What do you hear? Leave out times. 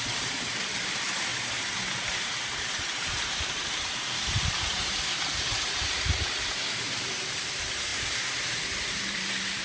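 N scale model trains running around the layout: a faint motor hum that comes and goes over a steady hiss.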